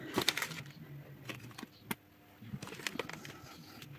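Potting soil spooned in around a seedling in a plastic pot: soft scraping and rustling of soil, with scattered light clicks of a metal spoon against the pot.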